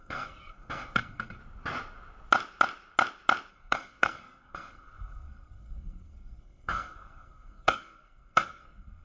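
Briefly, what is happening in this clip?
Handgun shots fired in a rapid course of fire, mostly in quick pairs (double taps).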